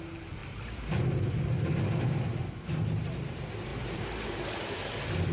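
A boat's engine running with a low rumble that grows louder about a second in and again near the end, over the rush of water and wind noise on the microphone.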